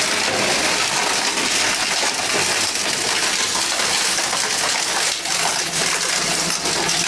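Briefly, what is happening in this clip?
Refuse truck's rear compactor crushing a washing machine: continuous crackling and creaking of metal and plastic giving way.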